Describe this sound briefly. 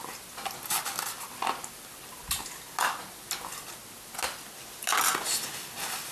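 Cutlery clinking and tapping against a dish, irregular light clicks scattered throughout.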